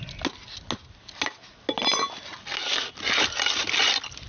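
A heavy blade chopping through a large katla fish: a run of sharp knocks about every half second, then a scraping, rustling stretch as the fish is worked against the blade.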